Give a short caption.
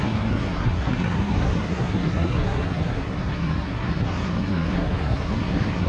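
Car driving at a steady speed: a steady rush of road and engine noise with wind buffeting the microphone.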